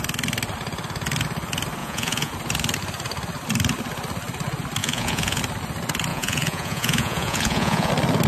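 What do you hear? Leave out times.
Small mini bike engines running as the bikes ride along, with uneven wind buffeting on the microphone.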